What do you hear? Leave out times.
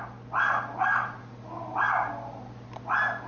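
Chihuahua barking angrily at the mail carrier.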